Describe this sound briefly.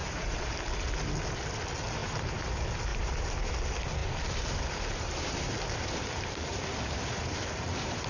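Food sizzling in a hot pan.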